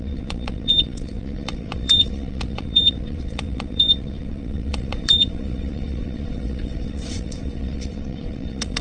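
Handheld clamp meter beeping as its mode button is pressed: five short high beeps over about four and a half seconds, with faint button clicks in between, as it steps through its measuring modes. A low steady hum runs underneath.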